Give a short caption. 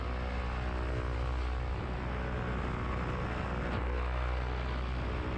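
Paramotor engine and propeller running steadily, a constant-pitch drone with no change in speed.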